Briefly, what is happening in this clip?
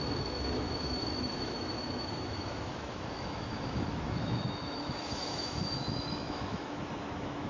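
Korail 341000-series electric multiple unit running into the station and slowing, its wheels rumbling on the rails.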